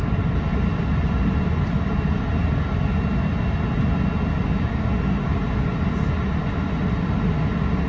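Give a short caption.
Cabin noise of a Cessna Citation XLS business jet taxiing, heard from inside the cabin: its twin rear-mounted turbofans run at low taxi power, giving a steady low rumble with several steady whining tones above it.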